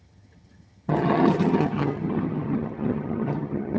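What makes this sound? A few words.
thunder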